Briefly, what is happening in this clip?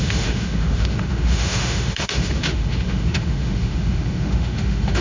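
Scattered light clicks and taps of plastic as hands press and lift Blu-ray discs on the hubs of a clear plastic disc case, over a steady low rumble.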